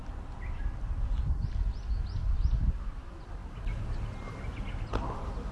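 Outdoor ambience under a steady low rumble, with a small bird giving a quick run of about five short chirps a second and a half to three seconds in. A single sharp click sounds near the end.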